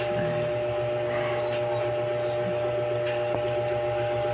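Steady background hum of an indoor room, with a few constant droning tones, and a single short click a little under three and a half seconds in.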